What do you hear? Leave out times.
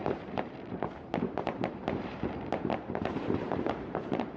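Aerial fireworks going off without a break.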